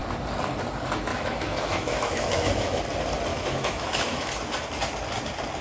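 LEGO Powered Up train motor running as the LEGO City Express Passenger Train rolls along plastic LEGO track, with a steady whirr and irregular clicks as the wheels cross rail joints and a switch point.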